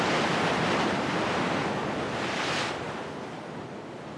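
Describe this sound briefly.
Sea surf breaking against rocky cliffs.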